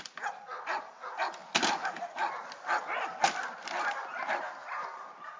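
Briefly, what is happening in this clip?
German shepherd dog barking repeatedly and excitedly while working on a helper in protection training.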